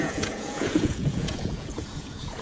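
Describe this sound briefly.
Wind buffeting the microphone, with scattered knocks and rustling from handling on the boat deck.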